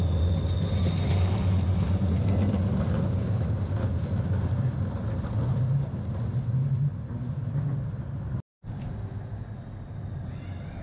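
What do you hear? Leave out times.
Tram running by on street track.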